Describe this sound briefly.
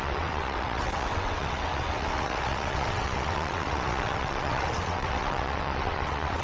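Steady road traffic noise from a busy highway: a continuous rushing hiss of passing vehicles with a deep rumble underneath.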